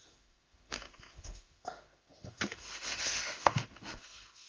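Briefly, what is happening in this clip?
Handling noise close to a webcam's microphone.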